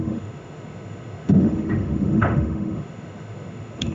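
A sudden knock or thump about one and a half seconds in, followed by about a second and a half of faint rustling and small clicks, picked up on an open video-call microphone.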